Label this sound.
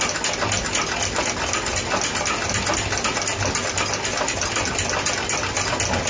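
clock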